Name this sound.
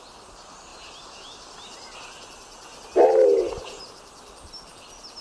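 pigeon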